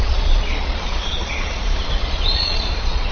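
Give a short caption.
Birdsong ambience: birds chirping and calling on and off over a steady soft hiss.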